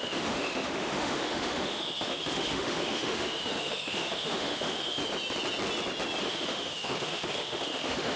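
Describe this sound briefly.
Fireworks display at full barrage: a loud, continuous mass of bangs and crackling from many shells and ground effects going off at once.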